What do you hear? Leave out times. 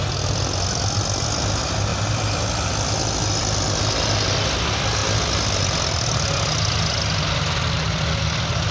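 Several diesel farm tractors running at once, a steady low engine drone that holds at an even level.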